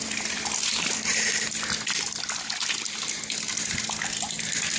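Water dripping and trickling into the river from old pipes up in a railway trestle, an irregular patter of drops hitting the water surface. The owner takes it for groundwater seeping through the pipes.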